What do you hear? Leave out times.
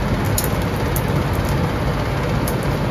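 Steady low hum and hiss of a running appliance or fan, with a few faint small clicks and crackles as a garlic clove's papery skin is peeled off by hand.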